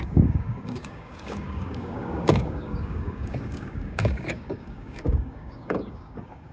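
Scattered clicks and knocks of packaged hardware, a turnbuckle and quick links in plastic blister packs, being picked up, moved and set down on a plastic truck bed liner, with handling bumps; about ten sharp knocks at uneven intervals.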